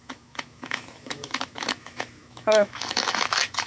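Thin plastic soda bottle crinkling and clicking as it is gripped and handled: scattered small crackles, then a denser spell of crackling near the end.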